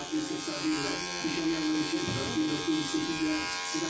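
Wahl Magic Clip cordless hair clipper running with a steady buzz as its blade cuts beard stubble along the cheek and jaw.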